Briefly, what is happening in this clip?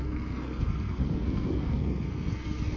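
Hyundai 140LC-series crawler excavator's diesel engine running steadily with a constant whine, while the bucket digs and rattles through crushed stone.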